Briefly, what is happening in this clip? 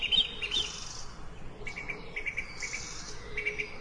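Small songbirds singing: repeated short chirps and brief trilled phrases, with a fast, regular pulsing chirp going on steadily in the background.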